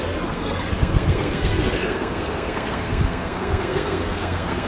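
A small bird gives a short run of high, thin repeated notes in the first two seconds, while pigeons coo low and a steady low wind rumble sits on the microphone.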